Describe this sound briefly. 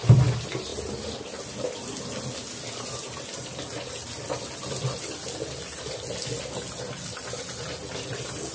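Garden hose spray nozzle jetting water onto pigs and a wet concrete pen floor, a steady hiss and splatter.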